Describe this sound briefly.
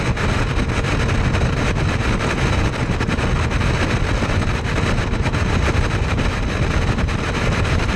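Motorboat running across open water, a steady rumble mixed with wind buffeting the microphone.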